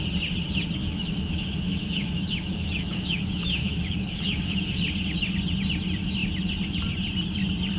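A house full of young broiler chicks peeping all at once: a dense, unbroken chorus of short, high, falling chirps, over a steady low hum.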